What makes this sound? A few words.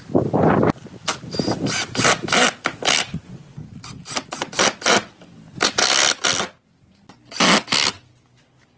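drill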